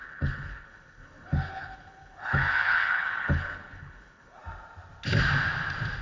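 Kendo fencers' long kiai shouts, several overlapping, over thuds of feet stamping on the wooden floor. The loudest stamp and shout come about five seconds in.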